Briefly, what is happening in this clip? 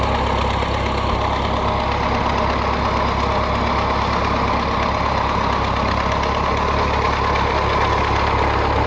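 1927 Model T Ford's four-cylinder flathead engine running steadily as the homemade tractor pulls a walking plow.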